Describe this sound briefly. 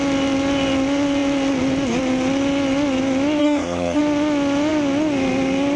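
Quadcopter's electric motors and propellers whining in flight, heard from its onboard camera, the pitch dipping and rising as the throttle changes, over a low rush of wind.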